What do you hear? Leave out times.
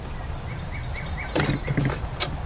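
A few knocks and clinks of metal engine parts, valves from a cylinder head, being handled and set down on a table.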